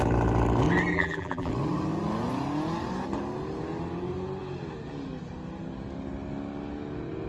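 Two cars launching off the drag strip's starting line at full throttle. The sound is loudest at the launch, then the engines rev up through the gears, the pitch climbing, dropping at a shift and climbing again as they pull away down the track.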